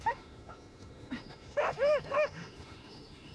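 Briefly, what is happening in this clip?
Dog barking: a few short, high-pitched barks.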